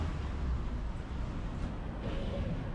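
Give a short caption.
City street traffic: cars and other vehicles passing, a steady rumble of road noise.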